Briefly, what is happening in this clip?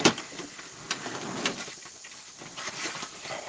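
Handling noise from a nylon tool bag and tools: fabric rustling and scraping as a large clamp meter with its test leads is pulled out of the bag.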